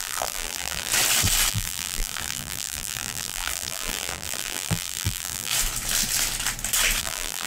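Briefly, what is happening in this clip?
Plastic wrapping crinkling and tearing as sealed trading-card boxes and packs are opened by hand, in quick irregular rustles.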